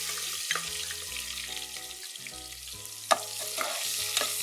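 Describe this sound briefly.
Sliced onions and whole spices frying in hot oil in a steel pressure cooker, with a steady sizzle.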